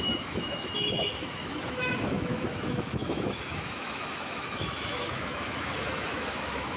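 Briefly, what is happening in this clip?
City street traffic heard from a moving motorcycle: the engine running under gusty wind on the microphone.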